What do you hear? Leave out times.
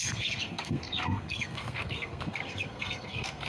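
Blue budgerigar chirping and chattering in quick runs of short, high calls with brief pauses between runs.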